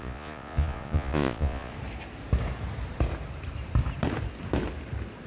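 Aerial fireworks shells bursting in a series of booms, about a dozen sharp bangs at uneven intervals, the loudest near the end.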